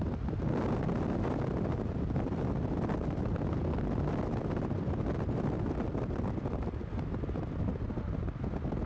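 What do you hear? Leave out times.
Wind rushing and buffeting the microphone from a moving car, a steady low rumble of air with no letup.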